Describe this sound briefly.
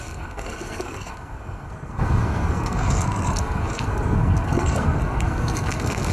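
A hooked carp splashing and sloshing at the surface close to the bank as it is played into a landing net.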